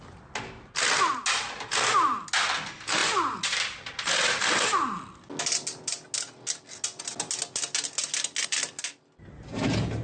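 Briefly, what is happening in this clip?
Pneumatic impact wrench (rattle gun) undoing the plough bolts that hold a grader blade's cutting edges, in several bursts of rapid hammering with short gaps between, along with metal knocks and clanks of steel on steel.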